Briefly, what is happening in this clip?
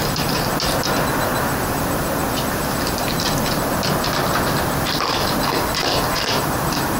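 Red fox eating from a bowl: faint, irregular crunching and clicking chews that come in clusters with short gaps.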